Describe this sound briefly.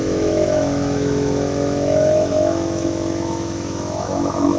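Pressure washer running with a steady drone, driving a DeWalt rotary surface cleaner that is swept over wet wooden deck boards, its spray working on the wood.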